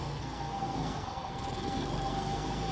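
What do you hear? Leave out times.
Go-kart motor running on track, a steady whine that dips briefly in pitch a few times.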